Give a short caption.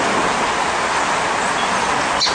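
Steady outdoor background hiss.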